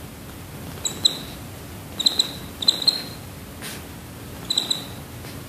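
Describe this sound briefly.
Short, high-pitched animal squeaks coming in quick clusters of two or three, four clusters in all.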